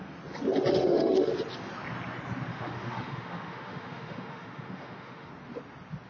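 A bird calling outdoors: one low call lasting under a second about a second in, with a few faint high chirps, over steady background noise.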